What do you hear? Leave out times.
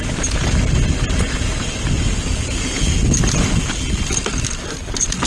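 Mountain bike rolling along a dirt singletrack: a steady low rumble from the tyres and the ride, with scattered clicks and rattles from the bike and the trail.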